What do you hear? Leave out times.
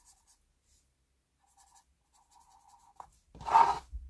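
Felt-tip permanent marker scratching faintly along the edge of a cardboard box as it is coloured black.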